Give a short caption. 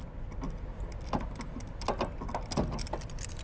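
Locking pliers clamped on a water heater's plastic drain plug as it is worked loose: scattered clicks and ticks of the metal jaws on the plug.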